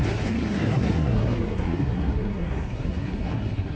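Sustained roar of a massive explosion's blast overloading a phone microphone, with wind buffeting the mic. It runs on loudly from a sudden boom just before and fades slowly.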